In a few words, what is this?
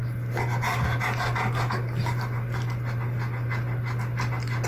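raccoon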